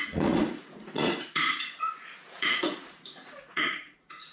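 Knife and fork clinking and scraping on ceramic dinner plates: about seven sharp clinks spread over the few seconds, with a plate set down on the table at the start.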